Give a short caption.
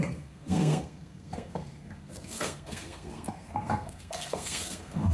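Bulldog playing with rubber chew toys, growling and grunting low and steadily as it mouths them, with scattered knocks and clatters of the toys against the parquet floor.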